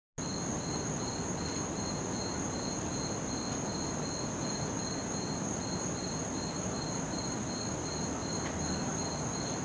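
Crickets chirping: one high, steady trill together with a lower chirp pulsing evenly about three times a second, over a faint low background hum. The sound cuts in abruptly just after the start.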